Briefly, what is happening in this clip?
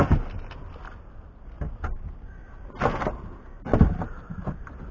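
Irregular knocks and rustles from hand handling against a mud-packed stick wall.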